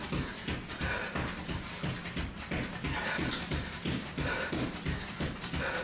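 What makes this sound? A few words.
footsteps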